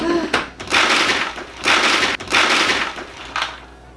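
Large food processor starting up the moment its lid is locked on, because its on button was already pushed down, its blade chopping crackers into crumbs in three loud gritty stretches with short breaks before it stops near the end.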